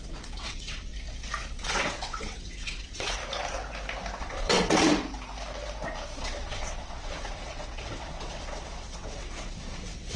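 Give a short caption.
Tap water running into a kitchen sink as dishes are rinsed by hand.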